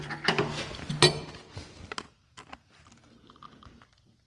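Metal pry tool scraping and clinking against the metal PTO housing as it is worked into the seam under the hydraulic pump unit, which is stuck in place with RTV sealant. A dense run of scraping with two sharp metal clicks in the first two seconds, then a few scattered light clicks.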